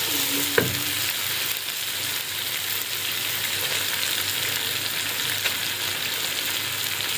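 Chicken, egg and vegetable stir-fry sizzling steadily in hot oil in a wok, stirred with a wooden spatula while boiled rice is tipped in from a bowl. A single short click about half a second in.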